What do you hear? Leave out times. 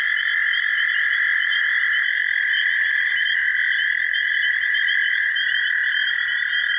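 A steady chorus of frogs trilling, several long overlapping trills at slightly different pitches.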